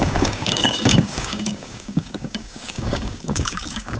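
Handling noise from unhooking a small perch over an inflatable boat: scattered clicks, knocks and rustles, with a louder knock about a second in, over wind and water noise.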